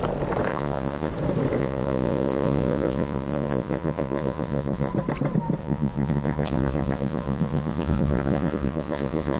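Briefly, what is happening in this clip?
Drop-through longboard (Pantheon Trip) rolling on soft urethane wheels over paved sidewalk: a steady rumble with a quick ticking as the wheels cross the slab joints.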